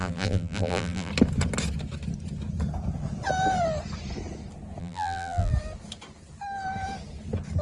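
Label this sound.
puppy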